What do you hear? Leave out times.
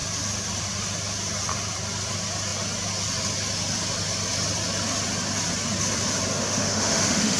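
Steady low mechanical hum, like an engine idling, over a constant background hiss.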